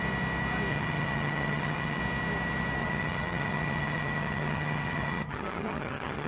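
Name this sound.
fire engine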